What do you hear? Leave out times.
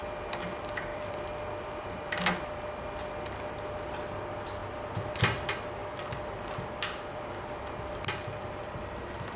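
Small plastic clicks and rubbing as a rubber O-ring and a plastic cable-gland cap are fitted and screwed onto a port of an outdoor wireless bridge.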